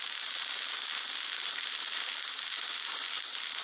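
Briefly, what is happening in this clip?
Automated MIG welding arc on a steel driveshaft tube.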